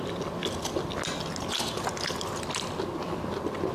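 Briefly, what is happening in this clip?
Close-miked chewing of cooked large intestine (大肠头), with irregular sharp mouth clicks throughout.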